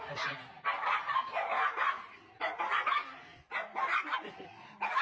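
Small dogs barking repeatedly through a metal gate: sharp, fairly high barks coming about once or twice a second.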